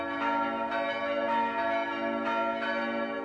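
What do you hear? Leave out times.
Several church tower bells ringing together in a full peal, their strikes overlapping in a continuous clangour.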